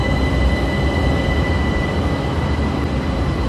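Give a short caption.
Modern electric low-floor tram running in and slowing along a platform: a steady rumble of wheels and running gear.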